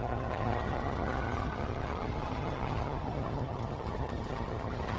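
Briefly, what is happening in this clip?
Lectric XP e-bike rolling over brick pavers: a loud rattling rumble from the tyres. Under it.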